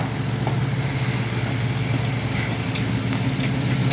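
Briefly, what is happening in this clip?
Takeuchi compact track loader's diesel engine running steadily as the machine drives on its tracks.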